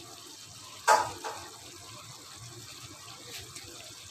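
Tofu and tempeh simmering in a turmeric broth in a pan, a soft steady bubbling. About a second in comes a single sharp clack, the loudest sound, with a smaller one just after.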